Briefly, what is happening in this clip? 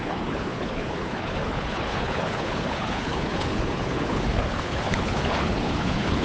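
Ocean surf washing through the shallows and breaking, a steady rush of water noise.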